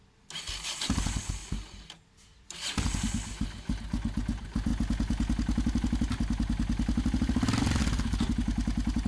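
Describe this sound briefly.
Yamaha XT 600's single-cylinder four-stroke engine through a GPR Furore aftermarket silencer, started from cold.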